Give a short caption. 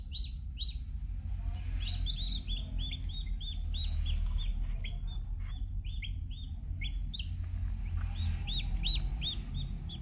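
Newly hatched chicks peeping.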